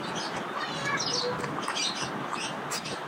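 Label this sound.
chirps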